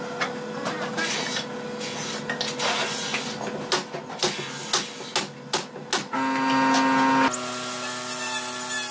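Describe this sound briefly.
Pneumatic brad nailer firing a quick series of shots into a wooden panel frame.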